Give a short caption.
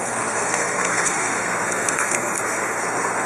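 Norwegian Elkhound puppy chewing raw carrot.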